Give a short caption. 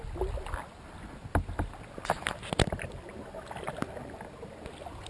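Kayak paddle strokes in calm water.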